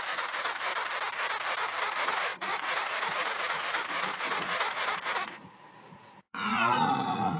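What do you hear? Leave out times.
Sugar gliders crabbing.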